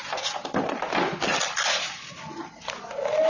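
Paper pages of a spiral-bound notebook being handled and turned: a run of rustles, light scrapes and small clicks.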